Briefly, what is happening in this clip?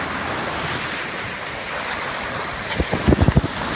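Sea water rushing and splashing along a moving boat, with wind buffeting the microphone in gusts.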